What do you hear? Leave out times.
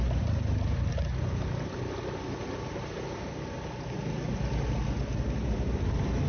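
Motor scooter running while it is ridden along a wet concrete path, its engine mixed with a heavy, uneven rumble of riding noise.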